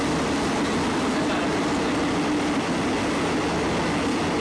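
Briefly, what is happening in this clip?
A passenger train running on the rails, heard from inside the carriage as a loud, steady rumble.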